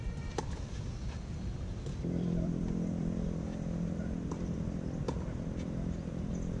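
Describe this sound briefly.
Tennis ball being hit back and forth on a clay court.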